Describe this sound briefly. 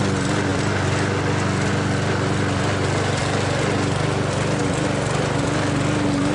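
Petrol walk-behind rotary lawn mower running steadily as it is pushed along, cutting grass at the lawn's edge.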